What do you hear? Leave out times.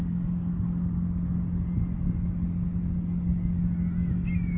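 A steady low drone runs throughout.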